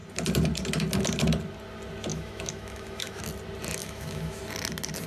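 Red-handled pliers working on the compression fitting of a copper pipe: a quick run of small metal clicks and scrapes in the first second and a half, then a few scattered clicks.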